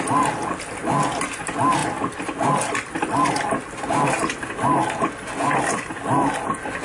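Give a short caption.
Electrolux Ecologic LEC12 top-load washing machine agitating a load of towels and bedding in water.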